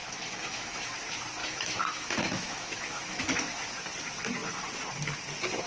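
A pot of menudo stew simmering, a steady bubbling hiss, with a few sharp knocks and scrapes of a wooden spatula stirring it in the metal pot from about one and a half to four and a half seconds in.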